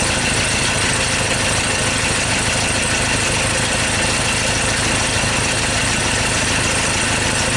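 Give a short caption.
2013 Ford Ranger diesel engine running at idle, a steady, really loud rough idle that the mechanic takes for a misfire.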